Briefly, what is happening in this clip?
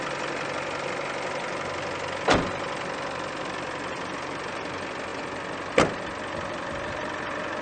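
A pickup's engine idling steadily.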